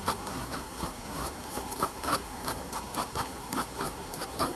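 Ink pen scratching on paper in short, quick strokes, a few a second, as fine hatching lines are drawn; faint.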